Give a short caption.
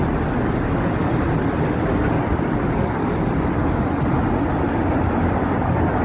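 City road traffic passing on wet tarmac, a steady tyre hiss and engine hum.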